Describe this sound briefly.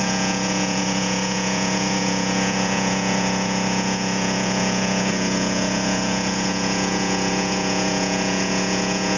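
Bench-top generator rig running, one of its coils driven as a motor through a commutator: a steady electrical machine hum with a strong low tone and a hiss over it.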